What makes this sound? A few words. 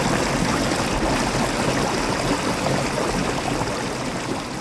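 stream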